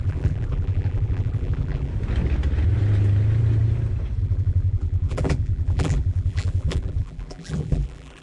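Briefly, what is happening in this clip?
Side-by-side UTV engine running steadily as it is driven, heard from inside the open cab.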